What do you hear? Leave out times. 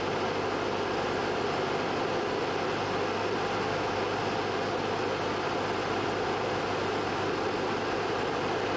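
Cessna 172P's four-cylinder Lycoming engine and propeller running steadily in flight, heard from inside the cabin as an unchanging drone.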